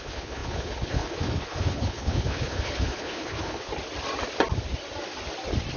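Wind buffeting the microphone in uneven gusts, with one short sharp knock a little under four and a half seconds in.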